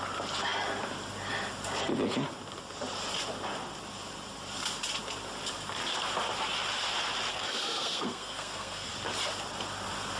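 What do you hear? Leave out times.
Soft, indistinct speech over the steady hiss and low hum of an old, worn video recording, with a few brief handling noises.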